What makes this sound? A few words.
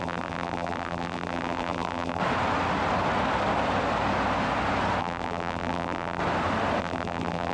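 geyser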